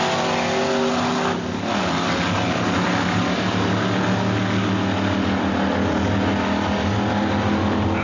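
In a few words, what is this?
drag car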